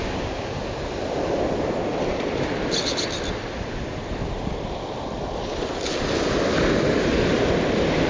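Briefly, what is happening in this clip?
Surf washing onto the beach in swells, with wind buffeting the microphone.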